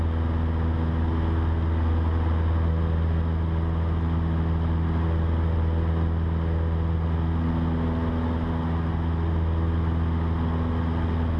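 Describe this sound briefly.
Cabin noise of a Cessna 152 in flight: its four-cylinder Lycoming engine and propeller running steadily through the climb-out after takeoff, a deep, even drone with a rushing hiss over it.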